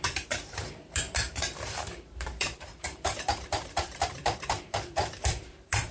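Wire whisk beating a thick chocolate mixture in a stainless steel saucepan, its wires clicking against the pot in quick, even strokes of about five a second, with a couple of brief pauses.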